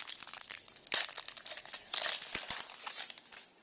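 Foil hockey-card pack wrapper being torn open and crinkled by hand: a run of sharp crackles with louder rips about a second in and just after two seconds, dying away near the end.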